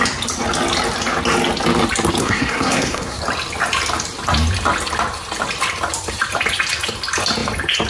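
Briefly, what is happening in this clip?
Used engine oil trickling and splashing into a drain pan from the loosened oil filter of a 3.8-litre V6, with scattered small clicks and knocks as the filter is handled and spun off.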